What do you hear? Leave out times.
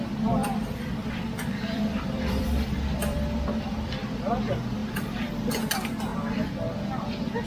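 Metal spatulas scraping and clanking on a flat-top griddle as a heap of sliced meat is turned and chopped.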